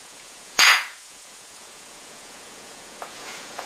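Two hand-held rocks struck together once, a single sharp knock about a second in.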